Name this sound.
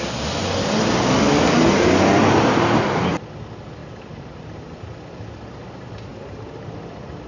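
vehicle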